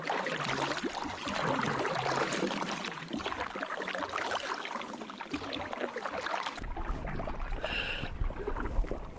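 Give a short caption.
Double-bladed paddle strokes of a pack canoe: water splashing and dripping off the blades in a dense run of small splashes.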